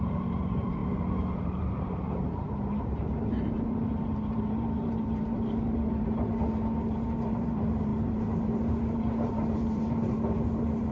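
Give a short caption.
Inside a moving SMRT C151 metro train: the steady running noise of the car on the rails.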